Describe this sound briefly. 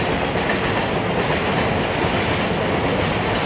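Double-stack container wagons of a freight train rolling past close by: a loud, steady rush of steel wheels on rails.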